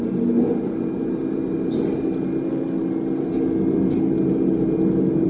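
Hydraulic power unit of an IMABE MP100 two-ram non-ferrous baler running under load as a ram strokes into the compaction chamber: a steady motor-and-pump hum that grows gradually louder.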